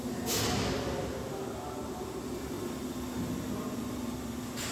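Steady hum of factory machinery with a held low tone, broken by two short hisses, one about half a second in and one near the end.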